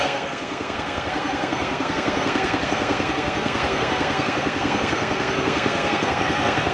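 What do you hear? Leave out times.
Engine-driven sawmill with a large circular saw blade ripping a soft kapok (randu) log lengthwise, the engine running steadily under load.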